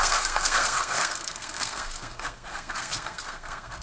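Rustling of a ration pouch with many small, dry clicks and crackles as shoestring potato sticks are handled on a plate.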